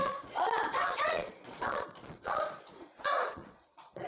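Boys laughing and shouting in a string of short, loud bursts, about six in four seconds.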